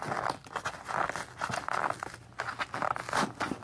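Cardboard flaps of a tightly packed penny box being pried open by hand: irregular scraping, crinkling and small tearing of the cardboard, with a sharper crack a little after three seconds in.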